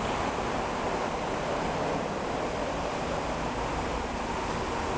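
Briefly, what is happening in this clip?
Zayer KF3000 CNC bed mill running: a steady loud rushing noise.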